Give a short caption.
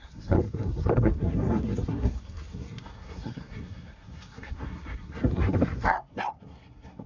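Several dogs at play close to the microphone, with panting and occasional dog vocalizations.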